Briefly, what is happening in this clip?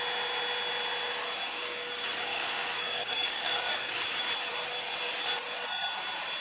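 Revlon One-Step paddle-brush hair dryer and styler running on hair: a steady rush of blown air with a motor whine.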